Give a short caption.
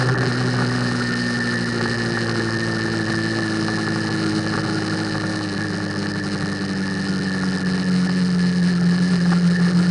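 Motorcycle engine running under way.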